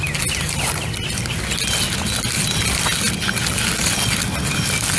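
Small birds chirping outdoors, many short, quick, falling chirps, over rustling and brushing of grass as the camera is carried low through it.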